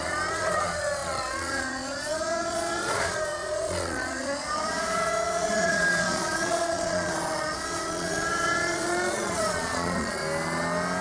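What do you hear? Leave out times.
Gaui NX4 radio-controlled helicopter in flight, its rotor and drivetrain whine rising and falling in pitch again and again as it manoeuvres.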